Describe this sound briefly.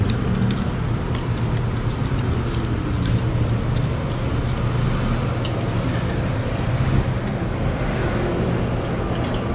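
Steady road traffic noise with a low hum, and scattered light clicks of chopsticks and spoons against bowls.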